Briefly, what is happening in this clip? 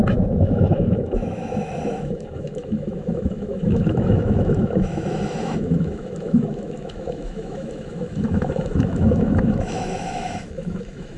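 Scuba regulator breathing heard underwater.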